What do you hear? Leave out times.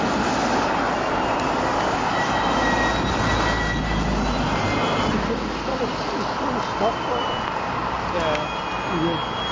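Loaded coal hopper wagons of a freight train rolling past close by: a steady noise of wheels running on the rails, with faint high wheel squeals coming and going.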